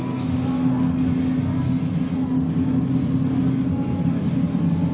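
KT-1B Wongbee turboprop trainers of an aerobatic team flying overhead in formation, their propellers giving a steady droning hum.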